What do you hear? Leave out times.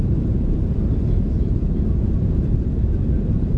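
Airbus A330-300 jet engines spooling up for takeoff, heard inside the cabin.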